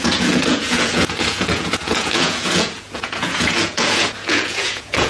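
Scissors cutting the packing tape on a cardboard shipping box, with a run of irregular scrapes and knocks from the blades and cardboard.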